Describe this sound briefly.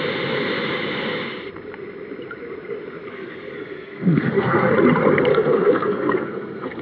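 Scuba diver's breathing heard underwater through the camera housing: exhaled bubbles rumbling from the regulator and the hiss of each inhalation, in slow, repeating breath cycles.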